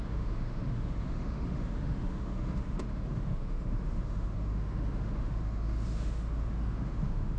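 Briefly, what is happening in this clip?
Steady low rumble of a Maruti Suzuki Swift Dzire being driven: road and engine noise.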